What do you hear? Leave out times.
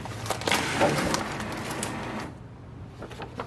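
HP Smart Tank 7001 inkjet printer printing its alignment page.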